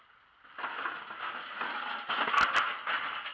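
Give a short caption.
A vehicle passing by.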